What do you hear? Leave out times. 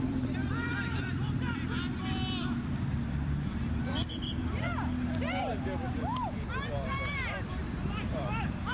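Steady low drone of a motor vehicle's engine running.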